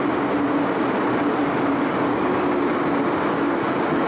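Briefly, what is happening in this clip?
MTR M-Train metro car heard from inside while running at speed through a tunnel: a steady rumble of wheels on rail.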